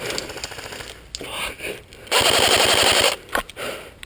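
Airsoft rifle firing a full-auto burst of about a second, roughly a dozen shots in a fast even rattle, loud and close.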